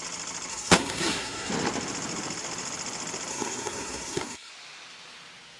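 Supernova 1.3G firework rocket: a steady hiss as it climbs, then one sharp bang about half a second in as the shell bursts. A spread of hissing and crackle follows from the stars, with a couple of smaller pops, and the sound cuts off suddenly near the end.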